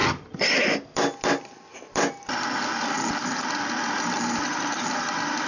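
A few short clicks and knocks from handling a small metal case, then, about two seconds in, a drill press running steadily as its bit drills a hole through a steel plate.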